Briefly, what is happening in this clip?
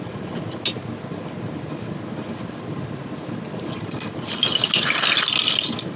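A block of floral foam squeezed and crushed between fingers, crunching in four short bursts of crisp crackling with single small clicks between; the first and last bursts are the loudest.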